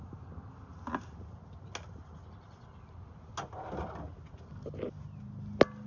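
Hands handling the wiring of a 2011 Ford F450's exhaust gas temperature sensor: a few scattered knocks and rustles, then one sharp, loud click near the end as the sensor's electrical plug latches into its connector. A low steady hum runs underneath.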